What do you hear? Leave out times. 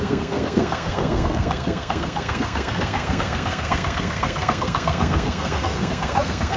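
Công nông's single-cylinder diesel engine running with a fast, even putter as the cart drives along the road.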